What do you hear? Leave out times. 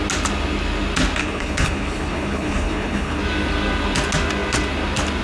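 Computer keyboard keys tapped in short irregular bursts with pauses between, as a word is typed letter by letter, over a faint steady low hum.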